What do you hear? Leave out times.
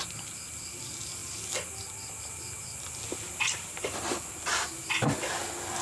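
Close-up mouth noises of a man biting into and sucking on a lemon wedge: scattered wet sucks, slurps and lip smacks.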